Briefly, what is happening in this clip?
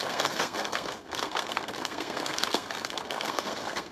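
Crinkling and rustling of a foil chip bag as it is lifted and tipped up to pour the chips out.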